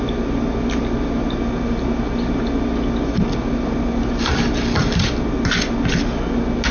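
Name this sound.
cutlery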